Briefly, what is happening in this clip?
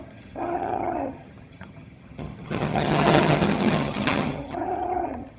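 Pomeranian puppy making short, high whimpering growls, three in all.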